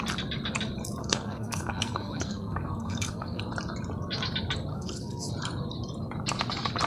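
Close-up eating sounds: an irregular run of wet clicks and smacks from people chewing and sucking skewered snail meat.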